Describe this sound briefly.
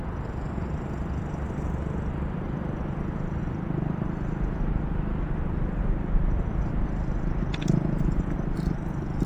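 Steady low rumbling noise.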